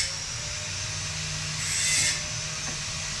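A grinder running in the background, its high abrasive rasp swelling and fading a few times over a steady low hum and a faint motor whine.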